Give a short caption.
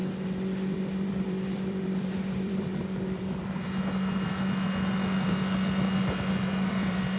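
Yamaha 90 hp outboard motor running at speed, pushing an inflatable boat across open water.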